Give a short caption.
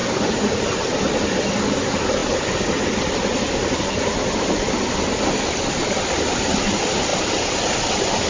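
Steady rush of water flowing in a shallow stream.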